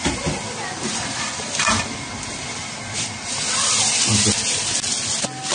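Msemen flatbread sizzling on a hot flat pan, a steady hiss that swells louder in the middle, with one sharp click about one and a half seconds in.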